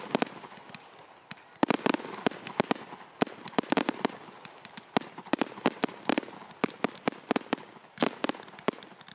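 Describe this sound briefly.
Fireworks display.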